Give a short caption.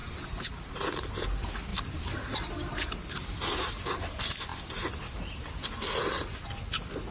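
A person eating noodle soup: repeated slurps of noodles, chewing, and small clicks of chopsticks and a spoon against the ceramic bowl.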